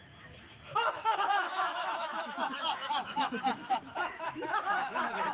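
Laughter, breaking out about half a second in and going on in overlapping peals.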